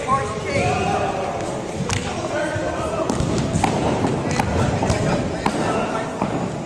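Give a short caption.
Indistinct chatter of several people echoing in a large gymnasium.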